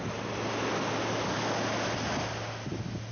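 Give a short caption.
Ocean surf breaking and washing up a sandy beach.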